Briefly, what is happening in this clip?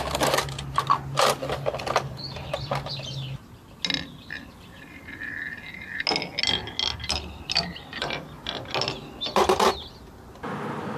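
Marbles rolling along wooden marble-run tracks.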